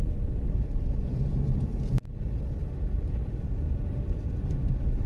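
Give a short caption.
Haval Jolion car driving: a steady low rumble of engine and road noise.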